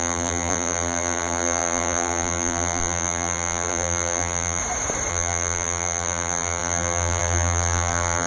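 Diode laser engraver running during a burn: the laser module's cooling fan gives a steady hiss with a high steady whine, and a low hum comes up about six and a half seconds in as the machine moves.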